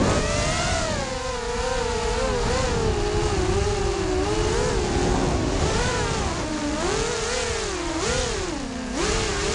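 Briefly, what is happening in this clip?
FPV racing quadcopter's motors and propellers buzzing loudly, heard from a camera mounted on the quad, the pitch rising and falling constantly with the pilot's throttle.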